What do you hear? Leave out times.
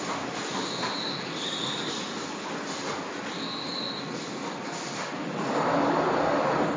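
Automatic oval screen-printing machine for textiles running.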